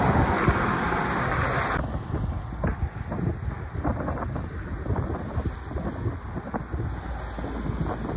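A car passes close by on the road, with tyre and engine noise, cut off abruptly about one and a half seconds in. Then comes a low, unsteady rumble with wind buffeting the microphone.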